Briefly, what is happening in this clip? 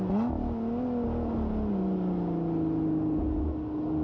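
A vehicle's engine lapping a racing circuit at speed. The revs rise and fall again and again. Later it climbs steadily with two quick drops in pitch at upshifts.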